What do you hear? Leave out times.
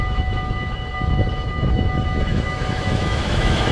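Dutch level-crossing bells ringing steadily over a low rumble, dying away as the barriers lift.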